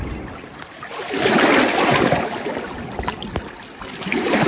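Small waves washing in over the rocky lakeshore, swelling up twice, about a second in and again near the end.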